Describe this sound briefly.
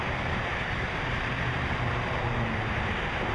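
Steady highway traffic noise: a constant wash of tyre and engine sound from many vehicles, with no single car standing out.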